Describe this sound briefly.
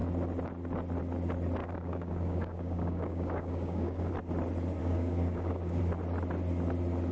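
Sightseeing boat's engine running steadily under way, a continuous low drone, with wind buffeting the microphone.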